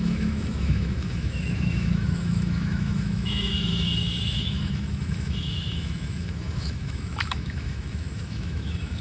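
A steady low mechanical rumble like a distant engine, with a few short high chirps like birds in the middle and a sharp double click about seven seconds in.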